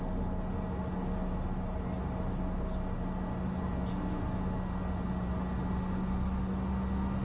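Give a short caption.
Cabin sound of a CRJ-550 regional jet on the ground, its rear-mounted General Electric CF34 turbofans running at idle: a steady hum over a low rumble.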